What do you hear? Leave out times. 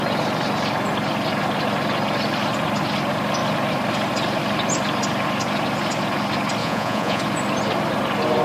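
A large flock of blackbirds calling all at once: a steady din of massed chatter, pricked with many sharp high chips, over a low steady hum.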